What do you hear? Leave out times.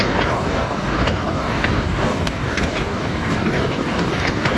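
Strong wind buffeting a tent, heard from inside: a continuous roar with rapid flapping and rattling of the tent fabric, swelling a little with the gusts.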